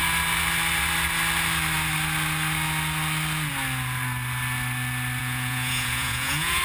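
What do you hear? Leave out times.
Motor and propeller of an EPP foam FPV model plane, heard from the GoPro mounted on it, running as a steady droning hum with wind rushing past.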